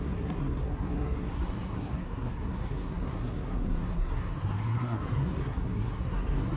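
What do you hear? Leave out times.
City street ambience: a steady rumble of traffic.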